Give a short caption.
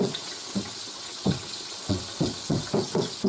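Chicken fried steak frying in a skillet of oil, with a steady sizzling hiss.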